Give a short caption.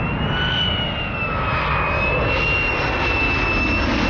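Fighter jet engine running with a high whine as the jet passes low on final approach.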